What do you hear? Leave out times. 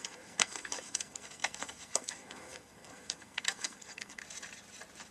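Scattered light clicks, taps and rustles of hands working a power cord and plastic parts out through an opening in the back of a wooden radio cabinet.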